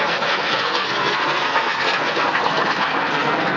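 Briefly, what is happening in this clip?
Kawasaki T-4 jet trainer flying overhead, its twin turbofan engines giving a loud, steady jet noise.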